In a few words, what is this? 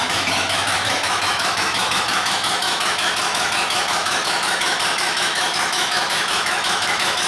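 motorcycle engine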